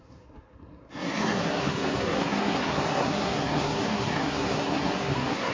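About a second of quiet forest background, then a loud, steady, even rushing noise starts suddenly and holds without change until it cuts off abruptly at the end.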